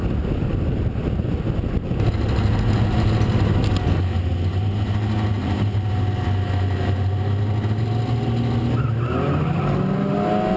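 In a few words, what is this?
race car engine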